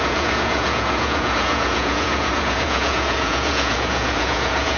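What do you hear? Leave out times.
Freight train passing: the low steady drone of its diesel locomotives over the rumble of rolling wagons, with thin high wheel squeals.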